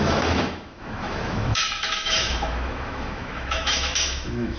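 Steel parts of an automatic transmission clinking and knocking against each other as they are handled during teardown: a few sharp metal strikes, about half a second in, near two seconds and around four seconds.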